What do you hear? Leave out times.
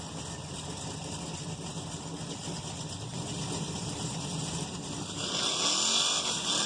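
A 1986 Chevrolet Monte Carlo SS's V8 idling with a steady low rumble.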